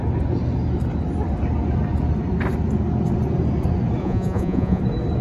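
Outdoor city street ambience: a steady low rumble with faint voices of passers-by, and one sharp click about halfway through.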